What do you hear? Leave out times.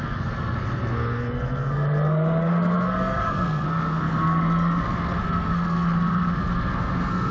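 Motorcycle engine running under way, with steady wind and tyre noise. Its pitch falls and rises as the bike slows and accelerates through the bends.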